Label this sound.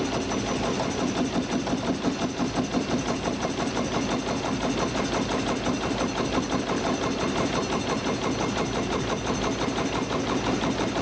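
steam engine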